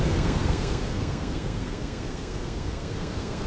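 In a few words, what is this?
ocean waves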